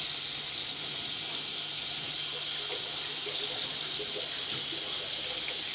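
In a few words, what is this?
hiss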